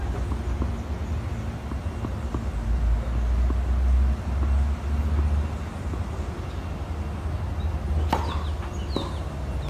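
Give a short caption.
Tennis ball struck by a racket.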